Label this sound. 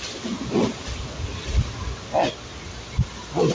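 man's grunts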